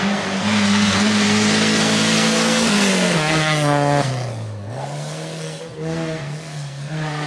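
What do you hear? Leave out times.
Fiat Panda 100HP's 1.4-litre four-cylinder petrol engine running through a Ragazzon aftermarket exhaust under load.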